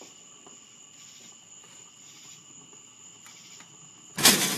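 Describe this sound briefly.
Crickets trilling steadily in two high tones.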